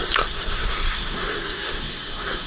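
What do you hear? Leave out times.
Steady high insect hum from the riverbank, broken by scattered light clicks and knocks of fishing gear on the kayaks.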